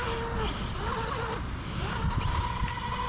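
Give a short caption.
Tenshock brushless motor of an RC mini mono speedboat at full throttle.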